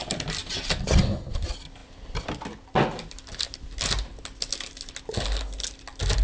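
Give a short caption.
Foil trading-card packs crinkling and tapping together as they are handled and restacked on a table, a run of small irregular clicks and rustles.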